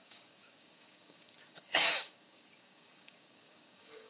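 One loud, short explosive exhalation by a person about halfway through, sharp at the start and fading quickly.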